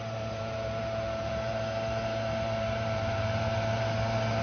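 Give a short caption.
Backpack leaf blower's small engine running steadily at one constant speed, growing gradually louder.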